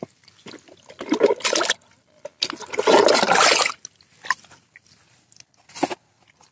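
Water splashing and rushing as a plastic bucket is dipped into the lake and filled, in two bursts about one and a half and two and a half to three and a half seconds in, the second the louder and longer, with a few short splashes later on.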